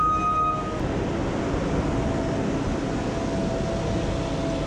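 Skid steer loader running close by, lifting a bucket of manure over a manure spreader; a steady engine din, with a brief high whine in the first second.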